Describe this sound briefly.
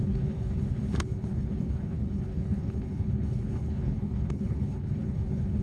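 Airbus A320 cabin noise while taxiing and lining up on the runway: a steady low rumble with a constant hum from the engines at idle and the aircraft systems.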